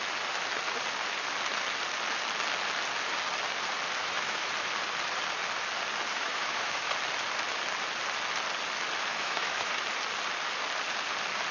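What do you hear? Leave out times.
Steady rain falling, an even hiss with no let-up.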